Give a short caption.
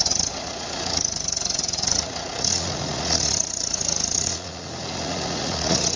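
Mahindra 575 DI tractor's four-cylinder diesel engine labouring under heavy load as it hauls a loaded trailer through deep mud.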